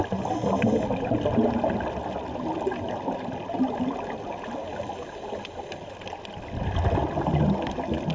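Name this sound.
scuba bubbles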